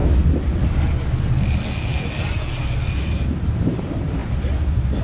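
Sportfishing boat's engines running in a steady low rumble, with water churning at the stern and wind buffeting the microphone. A hiss rises for about a second and a half near the middle.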